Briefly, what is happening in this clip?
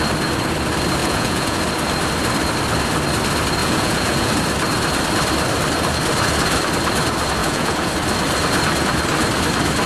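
Union Pacific 844, a 4-8-4 Northern-type steam locomotive, running at speed on a parallel track, heard from a pacing car through a camera's built-in microphone, with heavy wind and road noise. The noise stays steady throughout.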